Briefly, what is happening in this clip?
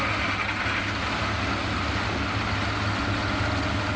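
Diesel engines of a Komatsu PC210LC-8 crawler excavator and a Kamaz tipper truck running steadily as the excavator digs and loads, with a high whine that comes and goes over the engine hum. A few sharp knocks come from the bucket working and soil landing in the truck's steel tipper body.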